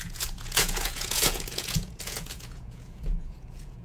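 Foil trading-card pack crinkling and tearing as it is opened by hand, loudest from about a second to two seconds in. After that come scattered light clicks of cards being handled.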